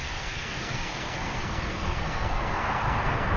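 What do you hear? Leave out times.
Small reusable test rocket's engine firing in flight.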